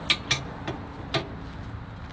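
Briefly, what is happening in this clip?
Irregular knocks, taps and rustles as a rubber snow deflector is handled and pressed against the top of a V-plow's moldboard, over a steady low background noise.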